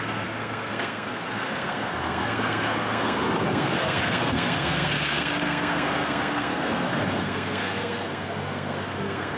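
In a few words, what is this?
ocean waves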